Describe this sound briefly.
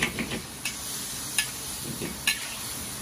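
Sliced pork belly sizzling in a large wok while a metal ladle scrapes and clacks against the wok in spells of stir-frying, with quieter pauses between.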